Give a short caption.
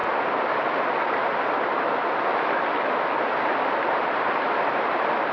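Mountain stream flowing over rocks: a steady, even wash of water noise that does not change.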